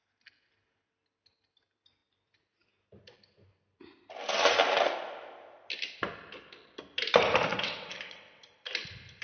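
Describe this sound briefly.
Marbles rolling and clacking along wooden marble-run tracks: dense clattering in bursts.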